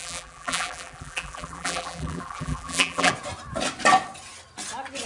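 Mason's trowel scraping mortar and clinking against bricks and a metal basin, in irregular strokes, busiest a little past halfway.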